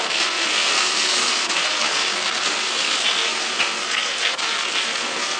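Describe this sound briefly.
Hail and rain coming down steadily: a dense hiss dotted with many small ticks of hailstones striking.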